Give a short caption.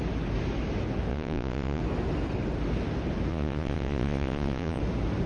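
Subway train rumbling past on elevated tracks overhead: a loud, steady roar.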